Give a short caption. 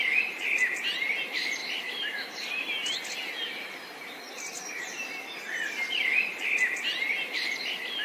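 Many birds chirping and singing together in a busy chorus of short tweets and quick sweeping calls, over a steady background hiss.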